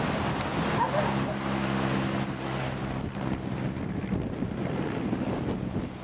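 Wind buffeting the microphone over the wash of breaking surf, with a steady low engine hum, like a boat motor, in the first half that then fades out.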